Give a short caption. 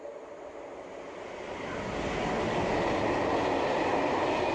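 Long freight train passing close by, a steady rumble and clatter of wheels on rails.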